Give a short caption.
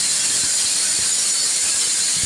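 Wood-Mizer LX250 band sawmill running, a steady hissing machine noise that slowly gets a little quieter.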